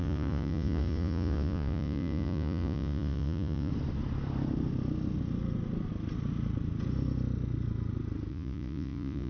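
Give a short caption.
Hawk 250cc street-legal dirt bike's single-cylinder four-stroke engine running while riding.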